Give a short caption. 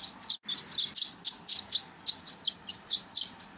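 Barn swallow twittering.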